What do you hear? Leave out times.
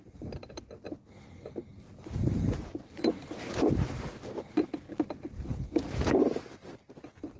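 Irregular metallic clinks and knocks of hand tools on steel, with short ringing, while the old air brake chamber is unbolted from a trailer's disc brake axle.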